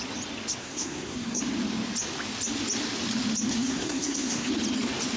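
Rural outdoor ambience: many short, high chirps from small wildlife come at irregular intervals, over a faint, low, wavering hum.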